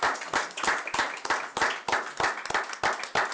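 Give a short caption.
A small group of people applauding with loud, sharp hand claps.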